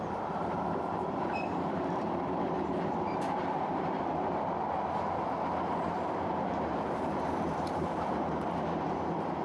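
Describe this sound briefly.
E5-series Shinkansen heard from inside the car while braking into a station.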